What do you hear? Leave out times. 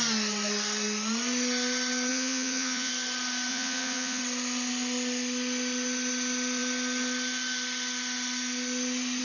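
Machine polisher with a foam pad running on car paint, polishing out swirl marks. After a short start-up burst it runs up to a steady whine and holds speed.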